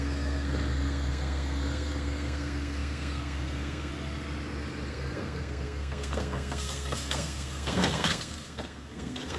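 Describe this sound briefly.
Caterpillar 320C hydraulic excavator working, its six-cylinder diesel engine running steadily under load with a constant low drone. Several loud clusters of cracks and knocks break in as the bucket works through brush and branches.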